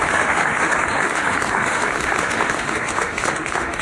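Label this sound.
applause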